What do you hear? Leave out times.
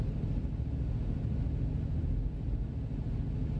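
Steady low road and engine rumble inside the cabin of a moving car, with a few faint short sounds over it.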